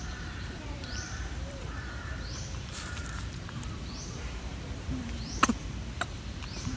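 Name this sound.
bird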